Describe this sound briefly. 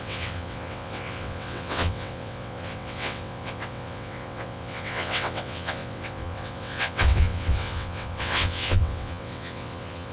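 Plastic cling film being cut and peeled off a foam meat tray, crinkling and tearing in short bursts.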